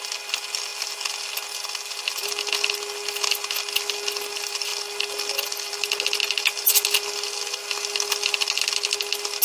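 Kitchen knife chopping hard cheese into cubes on a plastic cutting board: scattered knife taps, then two quick runs of rapid chopping strokes, the loudest about six and eight and a half seconds in, over a faint steady hum.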